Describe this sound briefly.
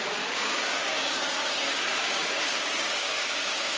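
Oxy-fuel cutting torch hissing steadily as it burns through steel plate.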